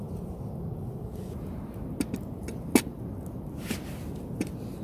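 A handful of sharp pops and knocks from a wood campfire and a camping kettle being set down on it, the loudest about three seconds in, over a steady low rumble.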